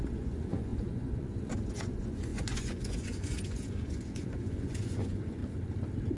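Steady low rumble of a car's engine and tyres, heard from inside the cabin while driving slowly over a sandy dirt lot, with scattered light clicks and knocks.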